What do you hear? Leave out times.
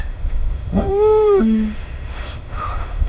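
A few short high chirps.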